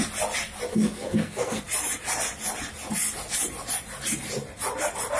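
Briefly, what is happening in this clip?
Hand sanding of a wooden chair: sandpaper rubbed over the wood in quick, repeated short strokes.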